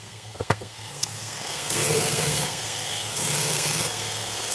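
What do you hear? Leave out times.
Grinder with an 80-grit abrasive cleaning the faces of 80CrV2 steel pieces: a loud rasping hiss in short repeated passes.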